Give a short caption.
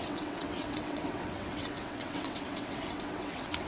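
Hand-held metal vegetable peeler scraping the skin off a tinda (apple gourd): an irregular run of small scrapes and clicks, over a low steady hum.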